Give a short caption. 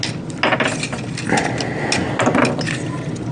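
Hard plastic parts of a Transformers Generations Voyager Class Whirl action figure clicking and clacking as hands pull off its accessories and start to transform it: an irregular scatter of light clicks, a few louder ones among them.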